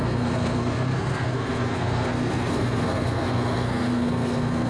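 A large truck engine running steadily at a constant speed, with a steady hum and no revving.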